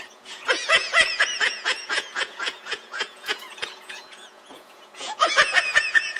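High-pitched laughter, giggling in quick pulses of about five a second: one long run from a second or so in, and a shorter burst a little before the end.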